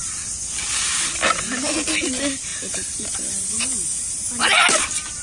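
A child blowing up a latex balloon by mouth, breath hissing into it, with one loud rush of air about four and a half seconds in.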